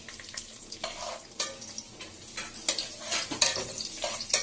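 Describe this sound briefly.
Raisins, crushed cashews, bay leaf, cinnamon and cardamom sizzling in hot ghee in a metal pot, with a metal spatula scraping and clicking against the pot as they are stirred.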